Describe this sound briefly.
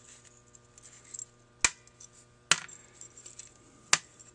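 Metal parts of a Holley 1904 one-barrel carburetor clicking and clinking as they are handled and taken apart by hand.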